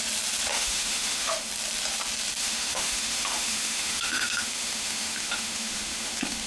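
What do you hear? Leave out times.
Shredded chicken being stir-fried dry into meat floss in a nonstick wok: a steady sizzling hiss with frequent sharp taps and scrapes of a wooden spatula against the pan.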